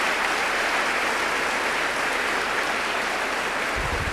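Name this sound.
crowd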